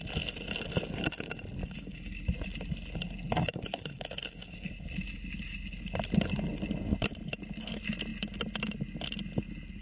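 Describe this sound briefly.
Heard underwater, a 3-inch gold dredge's suction nozzle sucks up streambed gravel. Stones click and clatter into the intake over the steady drone of the dredge's engine and pump.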